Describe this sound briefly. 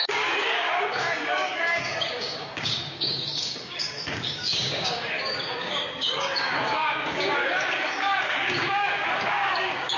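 Live game sound of basketball on a hardwood gym court: the ball bouncing and hitting, with players' and spectators' voices echoing in the gymnasium.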